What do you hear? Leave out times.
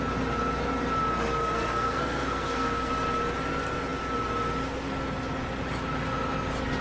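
Vishal combine harvester running steadily under load, its engine and threshing machinery making a loud, dense drone.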